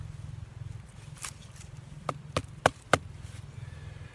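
About five sharp wooden knocks in quick succession, around the middle, as green wooden sticks of a bushcraft saw frame knock together while being fitted, over a steady low rumble.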